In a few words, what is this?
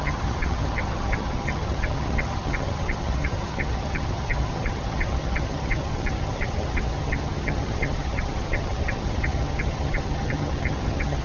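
turn signal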